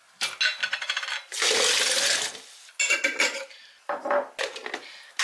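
A plastic food storage container with a snap lid and a glass jar being handled and set down on a wooden cutting board: a run of quick clicks about half a second in, then several short clattering knocks, a few with a brief clinking ring.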